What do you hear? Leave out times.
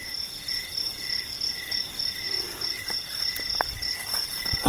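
Night insects, crickets, chirping steadily.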